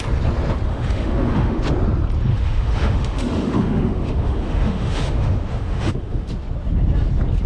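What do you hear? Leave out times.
Heavy wind buffeting the microphone over the wash of the sea against a small boat, with scattered sharp clicks and knocks throughout.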